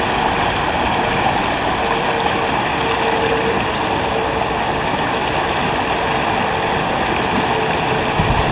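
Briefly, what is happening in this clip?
Water gushing up through a sinkhole in broken street asphalt, a steady rushing and bubbling.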